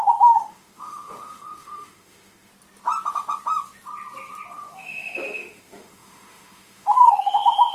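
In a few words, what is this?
zebra dove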